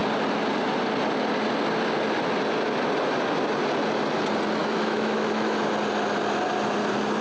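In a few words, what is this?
tractor engine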